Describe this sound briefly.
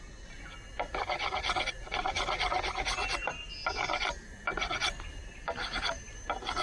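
Machete blade scraping and shaving a stick of wood as it is whittled into a stirring paddle.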